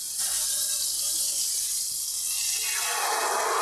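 Butter sizzling in a smoking-hot cast iron skillet. About three seconds in, beaten eggs are poured into the pan and the sizzle swells into a fuller rushing hiss.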